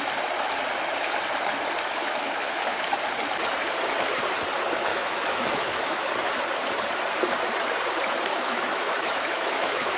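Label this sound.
stream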